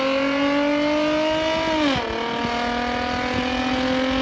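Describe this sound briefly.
V6 car engine pulling at full throttle during a roll race, its pitch climbing steadily through the gear.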